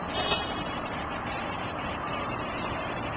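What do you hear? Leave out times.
Steady low background rumble and hum.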